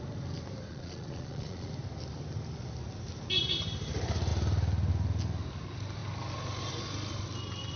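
Motorcycle engine passing close by, swelling and fading, with a short horn toot just before it, over a steady hum of road traffic.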